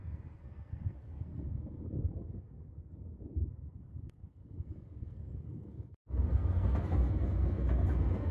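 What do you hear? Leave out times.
Chicago 'L' elevated train passing overhead on its steel structure.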